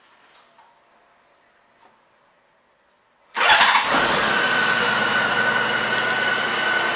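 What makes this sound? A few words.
motorcycle engine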